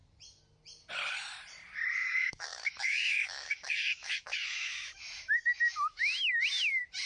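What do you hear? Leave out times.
Lyrebird mimicking a series of other birds' calls.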